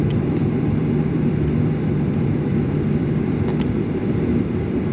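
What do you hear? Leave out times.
Cabin sound of a Boeing 737-800 taxiing: the steady drone of its CFM56-7B engines at low thrust, heard from a window seat over the wing.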